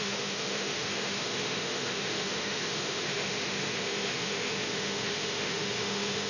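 Pond pump running: a steady hum over an even hiss, unchanging throughout.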